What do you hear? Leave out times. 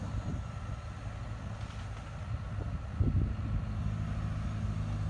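Hyundai 140LC-9A excavator's diesel engine running steadily while its bucket breaks up the shed walls.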